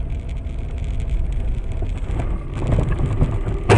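A car's steady road and engine rumble, then one sudden loud crash near the end: a collision.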